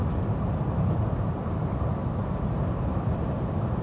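Steady cabin noise of a Mercedes-Benz GLA 250e plug-in hybrid cruising at about 120 km/h on electric power alone, with its petrol engine off. It is the rush of air around the body, tyres on a wet road and rain drops on the windscreen, at about 62 dB inside the cabin.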